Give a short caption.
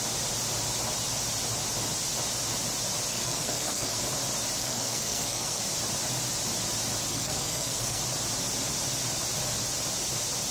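Turbosol TM250E screed pump discharging: a loud, steady rush of air and screed mix blowing out of the delivery hose into the discharge hood, with a high hiss and a low hum beneath.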